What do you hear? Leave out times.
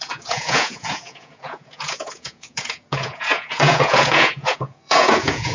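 Trading-card boxes and cards being handled on a counter.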